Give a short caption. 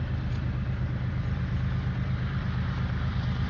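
Diesel locomotive engines of an approaching freight train: a steady low drone that grows gradually louder as the locomotives near.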